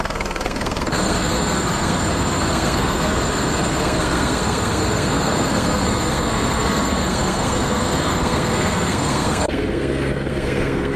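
Helicopter running at close range: steady loud rotor wash with a high, thin turbine whine over it. The whine drops out abruptly about nine and a half seconds in, while the rotor noise carries on.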